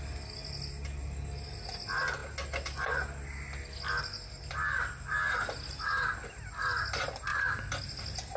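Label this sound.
crow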